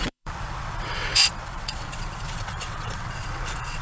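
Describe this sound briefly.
A glass bottle being worked free by hand from a hard-packed dirt wall: soft scraping of soil.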